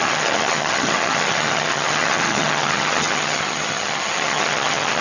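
A steady, loud rushing noise with no clear pitch or rhythm, dipping slightly a little before the end.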